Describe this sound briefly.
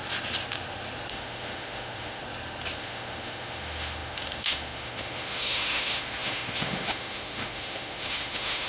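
Handling noise from a metal spiral cage pendant with a crystal point and its metal chain: light clicks and soft rustles as it is turned in the fingers.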